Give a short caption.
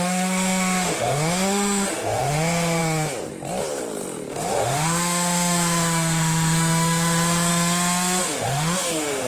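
Two-stroke Husqvarna chainsaw cutting through a log at full throttle on its first run, going through its heat cycles. Its pitch dips and comes back up several times as the throttle is eased between cuts.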